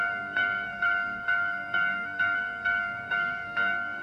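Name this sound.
railroad crossing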